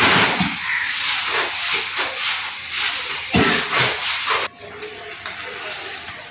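Wheat grain being poured out of a storage drum into a sack: a steady rustling hiss with a couple of thumps. The hiss cuts off suddenly about four and a half seconds in, leaving a quieter background.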